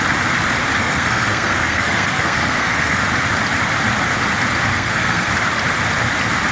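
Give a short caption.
River water flowing steadily over a low rock weir and around stones, an even, unbroken hiss of running water.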